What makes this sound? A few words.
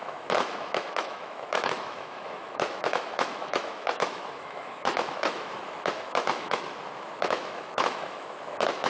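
fireworks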